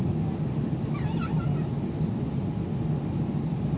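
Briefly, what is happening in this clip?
Steady cabin roar of an Airbus A350-900 climbing after takeoff: its Rolls-Royce Trent XWB engines and the rush of air along the fuselage, deep and even, with a faint steady whine over it.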